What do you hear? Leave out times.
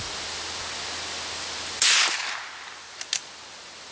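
Steady wind noise on the microphone.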